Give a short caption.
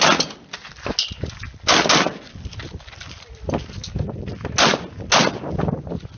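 AR-15 rifle shots fired mostly in quick pairs, about twenty shots with short pauses between pairs as the shooter moves from target to target.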